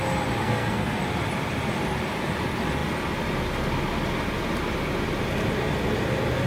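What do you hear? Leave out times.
Cabin sound of a 1992 Neoplan AN340/3 bus on the move, with its Detroit Diesel Series 60 diesel engine running underneath as a steady low rumble. Over it a steady high whine holds.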